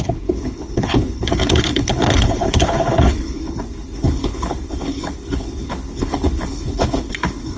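A Toyota Aqua gear knob being twisted by hand onto its shift lever: a run of irregular small clicks, scrapes and rubbing as the knob turns on its thread.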